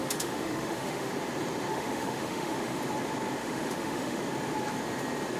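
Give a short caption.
Steady cabin noise inside an Airbus A320-232 on approach, heard from a window seat over the wing: an even rumble from its IAE V2500 engines and the airflow over the fuselage, with a faint steady whine above it.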